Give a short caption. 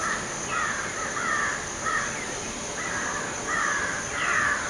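Birds calling in the surrounding trees.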